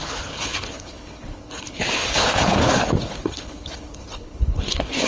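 Fresh wood chips and twigs rustling and crackling as a hand digs into and stirs them in a woven bulk bag. It is loudest about two and a half seconds in, with a few sharp clicks of twigs.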